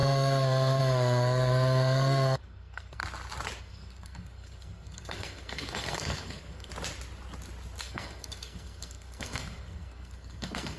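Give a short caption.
Two-stroke chainsaw running under load while cutting wood, its engine pitch sagging and rising as the chain bites.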